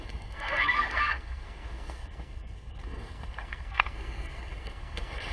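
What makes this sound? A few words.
fishing reel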